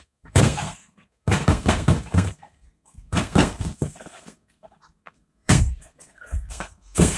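Fists punching an inflatable punching bag: several loud thuds and slaps in irregular clusters, with short quiet gaps between them.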